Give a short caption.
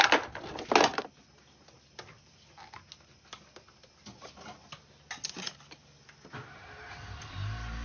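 A sailing catamaran's gasoline engine started with the key: two short low bursts as it is cranked.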